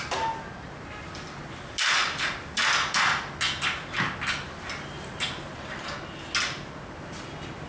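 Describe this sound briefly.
Aluminium projection-screen frame sections being handled and joined at a corner.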